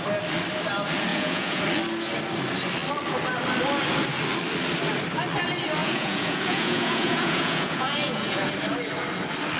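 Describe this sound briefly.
Racing motocross bikes on an arena dirt track, engines revving up and down continuously as they lap, over a steady crowd hubbub and voices.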